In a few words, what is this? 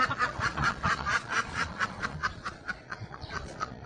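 duck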